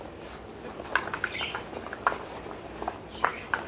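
Paper gift bag rustling and crinkling as a hand rummages inside it, with a scatter of light clicks and taps.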